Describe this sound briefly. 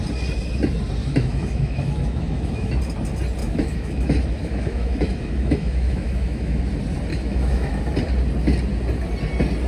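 Norfolk & Western 611, a J-class 4-8-4 steam locomotive, working a passenger train.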